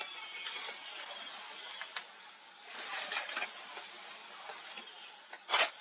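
Wild birds calling and chirping over an outdoor background hiss, with a busier patch of chirps about two and a half seconds in and one short, loud, sharp note near the end.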